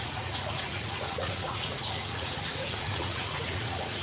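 Turkey breast sizzling on a charcoal grill over hot coals: a steady hiss with a few faint crackles.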